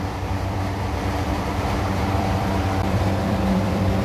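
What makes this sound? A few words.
compressor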